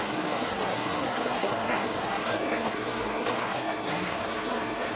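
Steady rushing water, an even roar of noise that does not change.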